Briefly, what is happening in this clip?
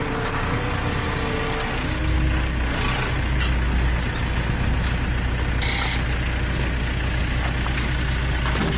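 Farm tractor's diesel engine running steadily under load while it works a rear-mounted bucket loader into a pile of rubble, with a few short clanks and scrapes.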